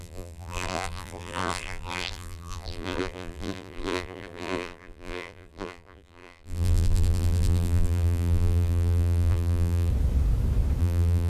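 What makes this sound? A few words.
chewing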